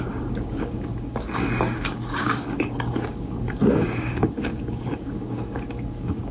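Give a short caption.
A person chewing food close to the microphone.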